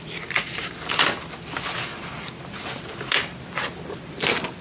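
Sheets of paper being handled and lifted off a desk: several short, sharp rustles.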